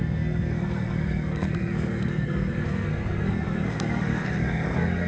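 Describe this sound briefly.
Road traffic on a city street.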